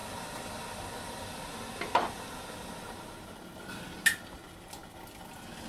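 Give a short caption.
Thunderstorm: steady rain hiss.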